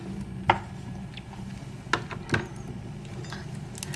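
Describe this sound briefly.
Light clicks and knocks of small hard objects being handled and set down.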